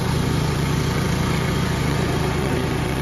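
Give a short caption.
Suzuki OHV GTS four-stroke engine of a Toro lawn mower running steadily, with the hiss of a pressure washer spray hitting the mower deck.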